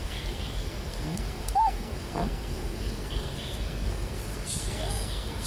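A single short, clear call with a rise-and-fall pitch about one and a half seconds in, with a few fainter short rising calls around it, over a steady low background rumble; a brief noisy rustle comes near the end.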